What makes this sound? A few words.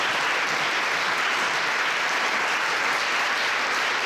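audience applause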